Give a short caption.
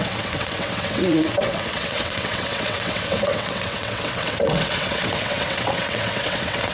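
Chicken and vegetables sizzling steadily in a frying pan, with a few short knocks and scrapes of a utensil against the pan.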